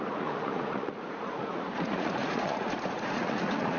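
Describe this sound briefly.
Ride-on 7.25-inch gauge miniature train running along its track, heard from a passenger car: a steady rumble of wheels on rail with light clicking.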